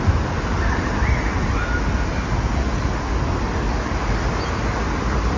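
Wind rumbling on the microphone over steady outdoor background noise, with a few faint short high tones between about a half and two seconds in.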